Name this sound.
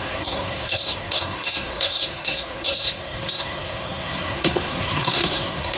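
wok scraping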